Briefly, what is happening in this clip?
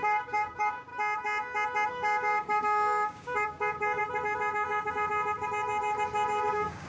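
Car horns honking in many short repeated toots from passing cars, several horns of different pitch overlapping.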